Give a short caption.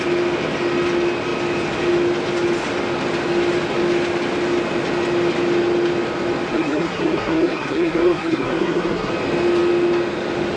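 Boeing 737-800's CFM56-7B turbofan engines running at idle as the airliner taxis after landing: a steady hum with fainter high whines over the engine noise.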